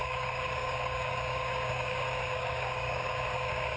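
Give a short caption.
Honda CBR1000RR Fireblade's inline-four engine running at a steady cruising speed, mixed with wind and road noise. The drone holds one unchanging pitch throughout.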